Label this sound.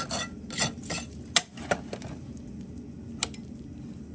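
hoof rasp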